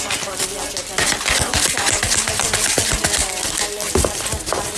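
Tarot cards being shuffled by hand: a quick, irregular run of sharp card clicks and taps, several a second.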